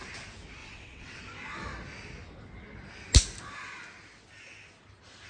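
Scissors snip once through the tail of a plastic cable tie, a single sharp click about three seconds in, trimming off the excess tie. Birds call in the background.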